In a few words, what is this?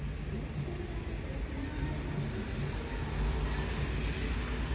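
road traffic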